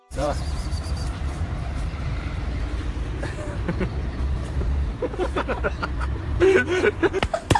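Steady low rumble of street traffic, with voices and a few sharp knocks in the last couple of seconds.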